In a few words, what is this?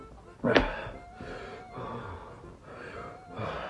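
breathing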